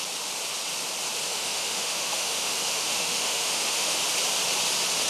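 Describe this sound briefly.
Steady rush of water falling and flowing over rocks in a creek at a waterfall, with no other event standing out.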